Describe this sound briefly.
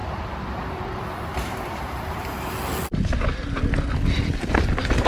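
Mountain bike riding down a dirt singletrack: tyre rumble, knocks and rattles of the bike, and wind on the microphone.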